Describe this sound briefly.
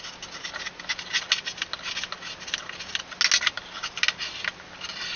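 Wooden boards and small parts handled on a plywood workbench: faint scratching and clicking.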